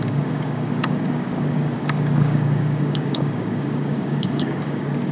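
A handful of scattered computer mouse clicks, two of them in quick pairs, over a steady low hum.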